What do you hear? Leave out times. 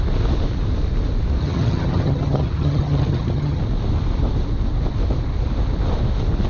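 Loud, steady wind noise buffeting the microphone over the low rumble of a car driving along the road.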